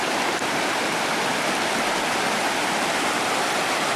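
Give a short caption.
Shallow river rushing over stones and small rapids, a steady noise of running water.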